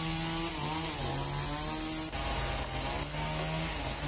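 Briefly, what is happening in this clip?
Chainsaw running at high revs under load, its pitch dipping and recovering again and again as it works the wood.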